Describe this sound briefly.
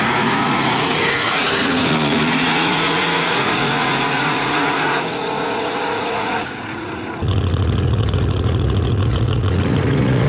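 Street-race cars' engines revving and accelerating hard at the launch.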